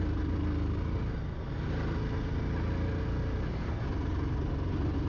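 A vehicle's engine running with a steady low rumble while travelling over a rough track.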